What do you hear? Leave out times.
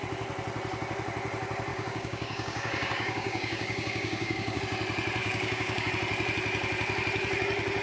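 Small stationary engine of a motor-driven irrigation water pump running steadily, pumping water out to a hose.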